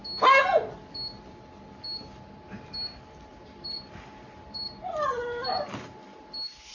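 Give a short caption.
A dog whining.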